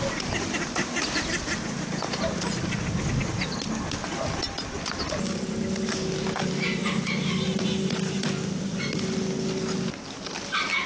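Farm geese honking, with many sharp clicks and knocks scattered throughout, which are the loudest sounds.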